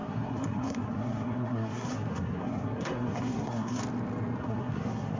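Gloved hands lifting a foil-wrapped pork butt off a pellet smoker's grate: a few light scrapes and rustles, the sharpest about two and a half seconds in, over a steady low hum.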